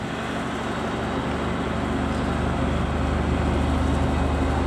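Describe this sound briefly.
Diesel engine of a railway track-maintenance motor car running steadily with a low hum while it shunts a rake of flat wagons.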